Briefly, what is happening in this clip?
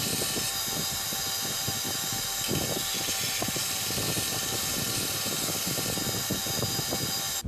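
Belt grinder running with a Damascus sanmai VG10 steel razor blank pressed against the abrasive belt: a loud, steady grinding hiss over the motor's hum.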